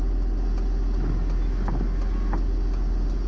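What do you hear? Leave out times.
Car engine idling, heard from inside the cabin: a steady low rumble with scattered faint clicks.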